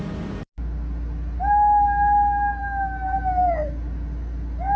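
Small dog howling: one long, steady howl about two seconds long whose pitch drops as it ends, and a second howl starting near the end. A low steady hum runs underneath.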